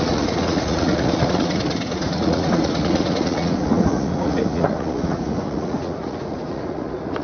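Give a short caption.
Train running-noise heard from an open coach window.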